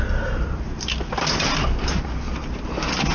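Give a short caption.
Bicycles clattering and knocking as one is pushed into a minivan's cargo area onto a pile of other bikes.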